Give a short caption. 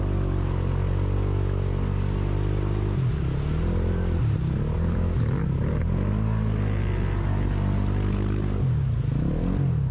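ATV engines revving up and down again and again, straining in deep mud while one quad pulls another out on a tow rope.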